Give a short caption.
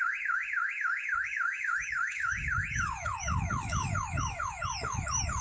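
Prestige two-way van alarm siren set off by a door being opened with the system armed: a sharp knock.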